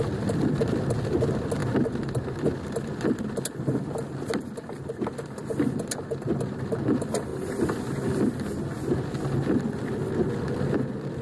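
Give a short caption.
Rain falling on a car, heard from inside the cabin: a steady patter with frequent sharp taps of individual drops striking the roof and windshield.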